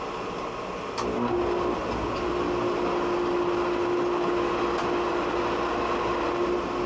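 Pool pump switched on with a click about a second in, then running with a steady hum as it pushes water through the filter and the freshly repaired chlorinator feed hose, testing the repair. A second sharp click comes a few seconds later.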